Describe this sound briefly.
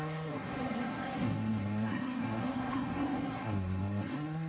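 Toyota Land Cruiser 4WD engine working under load on a steep off-road hill climb, its revs rising and falling again and again as the driver feathers the throttle.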